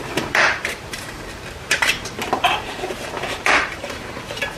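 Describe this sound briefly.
Irregular clicks, taps and light clatter of disposable hot-cocoa cups being handled on a kitchen counter, with plastic lids snapped onto paper cups and cups set down.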